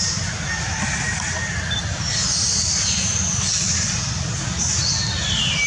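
Outdoor ambience: a steady low rumble under scattered high-pitched chirping calls, one of which glides downward in pitch about four and a half seconds in.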